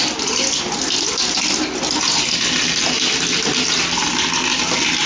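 Kitchen tap running into a stainless steel sink, a steady rush of water with small irregular splashes as sausages are rinsed under the stream by hand.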